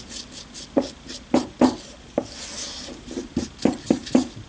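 A brush stirring dry baking soda and starch powder in a small glass bowl: a soft scratchy rubbing, broken by irregular light clicks and taps as the brush knocks against the glass.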